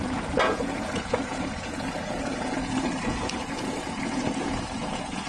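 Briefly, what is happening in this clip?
Metal spatula stirring and scraping through a wet stir-fry of stink beans, salted fish and tempe in an aluminium wok, with frequent irregular clicks of the spatula on the pan over a steady sizzle.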